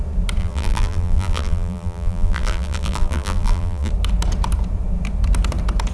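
Typing on a MacBook Pro laptop keyboard: quick, irregular key clicks, some in short runs, over a low steady hum.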